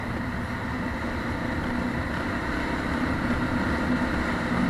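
Motorcycle running steadily on the move, with wind and road noise and a faint low engine note.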